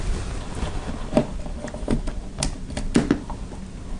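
A few faint, scattered clicks and taps from hands working the prop's wiring and power, about a second apart, over a quiet room.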